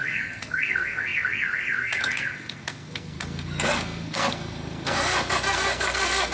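Starter motor cranking a Daihatsu Charade turbo-diesel engine, its whine rising and dropping about three times a second with each compression. Then a few sharp knocks, and a loud rushing noise for the last few seconds that cuts off suddenly near the end.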